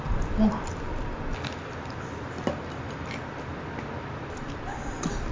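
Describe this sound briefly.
Chopsticks lightly clicking against a plate and a sauce bowl, with soft squishing as deep-fried snacks are dipped in sauce; scattered small ticks rather than any steady sound.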